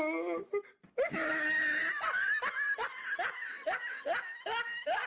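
Loud laughter: a wavering, drawn-out laugh, then after a brief pause a run of short, rising 'ha' bursts, about two or three a second.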